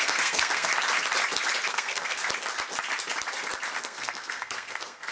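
Audience applauding, a dense patter of many hands clapping that slowly dies away.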